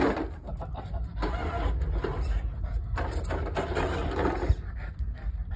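Frenchton dog making a string of short vocal sounds while playing, the loudest just after the start and several quieter ones following.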